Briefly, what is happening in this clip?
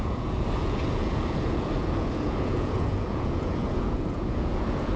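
Steady traffic and road noise, heaviest in the low end, heard from a bicycle riding along a city road.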